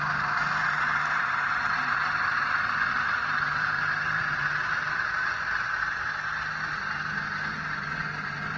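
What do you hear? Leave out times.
HO scale model train running on track: the Bachmann ALCO S-4 locomotive's DCC sound decoder plays diesel switcher engine sound through its small speaker, over the hum of the cars' wheels on the rails.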